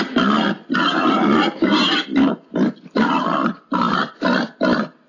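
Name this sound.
wild pig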